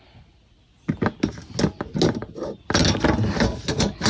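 Metal trim ring of a ceiling light fixture being picked up and handled, a quick, uneven run of clinks and knocks starting about a second in, the loudest near the end.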